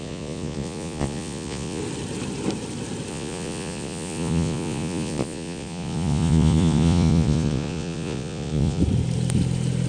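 Heavy cargo truck's diesel engine running, its revs rising about six seconds in and then holding steady. A few sharp clicks cut through it.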